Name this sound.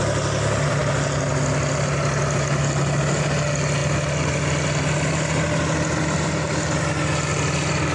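tractor engine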